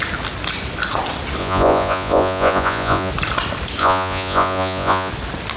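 Close-miked chewing of soft food eaten by hand, with irregular wet mouth clicks and lip smacks, a few of them louder.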